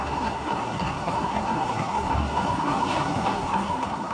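Metal lathe running while a large twist drill bores into a spinning steel workpiece: a steady machine hum with a thin whine and many small scattered ticks of cutting.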